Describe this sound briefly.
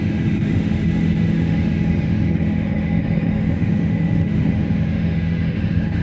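Helicopter cabin noise in flight.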